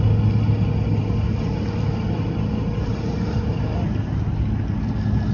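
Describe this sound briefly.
Mercury outboard motor on a bass boat idling steadily, a low even hum.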